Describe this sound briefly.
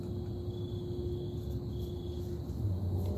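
Distant industrial equipment at the Casting Solutions foundry running with a steady low hum and a steady higher tone.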